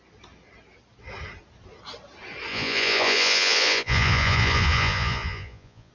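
A long, deep breath close to a headset microphone: a hissing in-breath that swells, a short break, then an out-breath that blows on the microphone with a low rumble.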